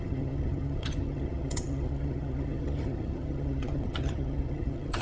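Computer keyboard keystrokes: about five separate sharp clicks spread over a few seconds, some with a dull knock, as keyboard shortcuts such as Ctrl+C are pressed.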